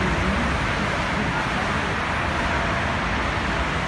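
BMW E39 540i V8, stroked to 4.6 litres, idling steadily.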